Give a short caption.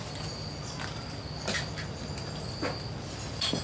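Mostly quiet: a few faint clicks and light taps of small metal parts being handled as a sprayer's brass pump head is taken apart by hand.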